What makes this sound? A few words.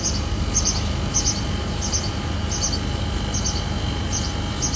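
chirping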